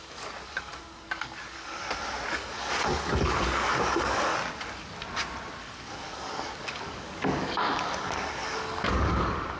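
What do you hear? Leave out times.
Car door being opened and shut.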